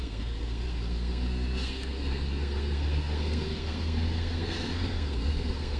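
Suzuki GSX-S750's inline-four engine running at steady revs while riding, a steady low hum under a haze of road and wind noise. The engine is in its break-in period.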